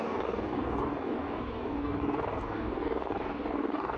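MV-22 Osprey tiltrotor hovering low in helicopter mode, its two proprotors making a steady, rapid pulsing rotor beat.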